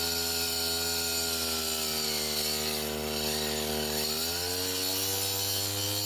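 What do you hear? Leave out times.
Brush cutter engine running at high speed while its blade rips wooden slats lengthwise. The engine note sags and recovers several times as the wood is pushed through.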